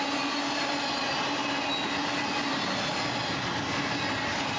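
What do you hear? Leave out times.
Double-stack intermodal well cars rolling past close by: a loud, steady rumble and clatter of steel wheels on rail, with a steady tone held in it.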